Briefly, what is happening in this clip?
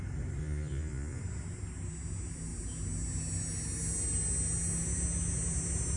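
Steady low hum and rumble of distant engine noise.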